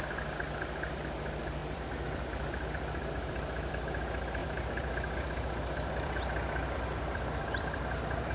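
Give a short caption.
Diesel locomotive V2.004 approaching at low speed with its museum train, its engine running as a steady low hum that grows steadily louder as it nears.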